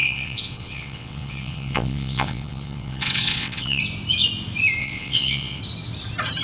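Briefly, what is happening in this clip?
A songbird chirping a short stepped phrase over and over, over a low steady hum.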